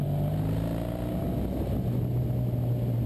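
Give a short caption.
1966 Triumph TR6R Trophy's 650cc vertical-twin engine running under way, mostly at a steady pitch.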